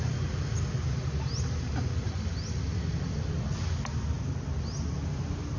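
A handful of short, high chirps, each rising quickly in pitch, scattered over a steady low outdoor rumble, with one sharp click about four seconds in.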